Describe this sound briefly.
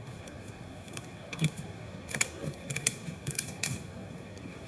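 Thin metal pry tool clicking and scraping against the edge of an iPhone 14's glass and frame as the glass is pried up.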